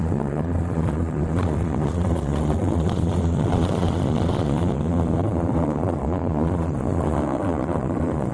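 Steady wind noise buffeting the microphone of a moving motorcycle, with the bike's running and road noise underneath.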